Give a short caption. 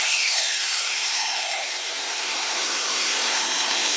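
A Chicago Electric compound miter saw starts suddenly and cuts through a wide pine board, its motor note sagging under load.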